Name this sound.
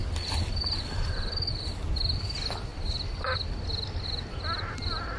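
cricket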